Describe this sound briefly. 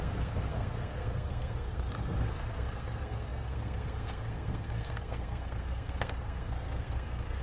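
Toyota LandCruiser ute's engine running at low revs as it crawls over fallen logs.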